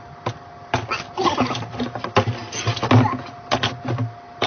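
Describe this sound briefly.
Unpacking of a hard plastic 1/10-scale Land Rover Defender body kit: plastic parts bags crinkling, cardboard box rustling and hard plastic parts knocking together, with irregular sharp knocks.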